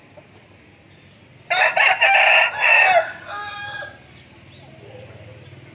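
A gamecock rooster crows once, loudly, about one and a half seconds in. The crow lasts about a second and a half and trails off into fainter calls.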